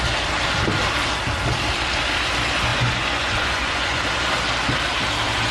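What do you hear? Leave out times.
Broccoli, cauliflower and carrot sizzling in a hot frying pan as they are stir-fried: a steady hiss, with a few soft knocks of a spatula against the pan.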